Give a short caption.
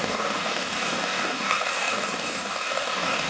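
Aerospatiale SA341G Gazelle helicopter running on the ground with its rotor turning: a steady high whine from its Astazou IIIA turboshaft engine over the noise of the rotor.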